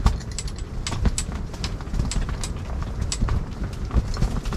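Wind buffeting an ice-fishing shelter as a low, uneven rumble, with many irregular light clicks and taps throughout.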